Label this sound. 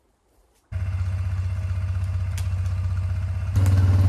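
ATV engine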